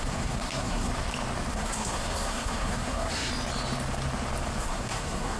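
Potato pinwheels deep-frying in a pan of hot oil: a soft, steady sizzle with scattered small pops and crackles.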